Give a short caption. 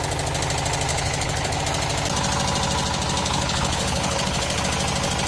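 Engine of an open wooden river boat running steadily under way.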